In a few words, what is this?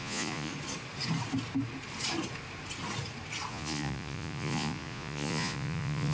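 traffic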